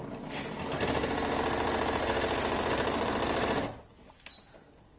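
Brother ST150HDH heavy-duty sewing machine stitching through four layers of leather, struggling to push through the stack. It runs softer for about a second, then goes into a louder rapid, even stitching rhythm, and stops suddenly about three and a half seconds in.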